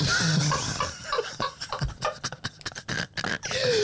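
Men laughing hard, in breathy, broken bursts. The laughter is loudest at the start and thins to scattered short gasps and snorts.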